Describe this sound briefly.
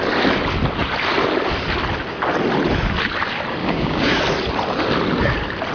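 Ocean surf and rushing seawater around an action camera, with wind buffeting the microphone.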